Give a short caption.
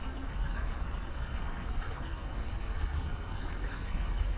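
Steady trickle of running spring water over a low rumble.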